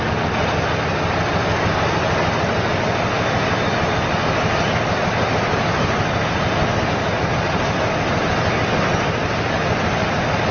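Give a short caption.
Heavy truck engine running steadily, with a constant low rumble and noise and no sharp events.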